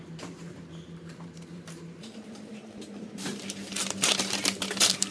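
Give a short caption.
Scattered light clicks and taps.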